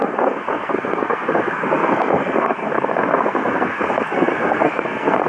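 Boeing 737-800 CFM56 jet engines heard from a distance as the airliner moves along the runway, with gusts of wind buffeting the microphone.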